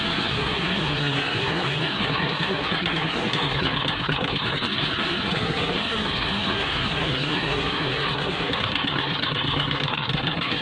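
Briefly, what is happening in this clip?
12.5 hp Briggs & Stratton single-cylinder engine on a riding lawnmower, running on choke through a John Deere 111 muffler.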